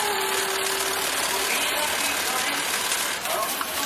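Steady din of a garment-factory sewing floor: machines running, with indistinct voices mixed in.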